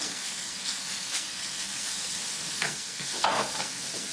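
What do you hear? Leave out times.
Cubes of steak sizzling on a hot flat-top iron griddle.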